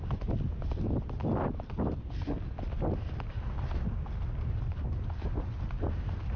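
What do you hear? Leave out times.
Horse moving at a fast pace on grass.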